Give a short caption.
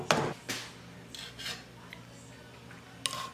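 A metal wire potato masher pounding potatoes in a pot, knocking and clacking against the bottom and sides in irregular strokes.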